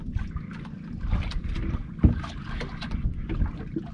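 Water and wind noise around a small wooden outrigger boat at sea, with wind buffeting the microphone and scattered small clicks. A single sharp thump about halfway through.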